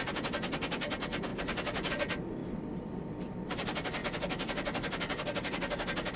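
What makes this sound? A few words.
power hammer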